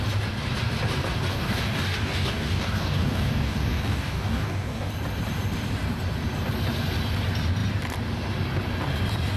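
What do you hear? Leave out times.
CSX freight train's open-top hopper cars rolling past on the rails: a steady, loud rumble of steel wheels on track with many small clacks.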